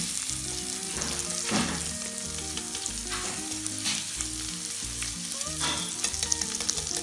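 Garlic sizzling in melted butter in a frying pan, with a slotted spatula scraping and stirring against the pan in several short strokes.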